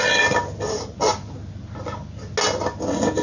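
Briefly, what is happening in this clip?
A large embossed metal bowl knocked, tipped and scraped by hand, clattering and ringing in bursts with short quiet gaps between.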